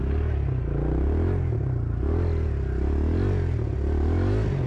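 Dirt bike engine running under load, revving up and dropping back again and again, about once a second, as the throttle is worked.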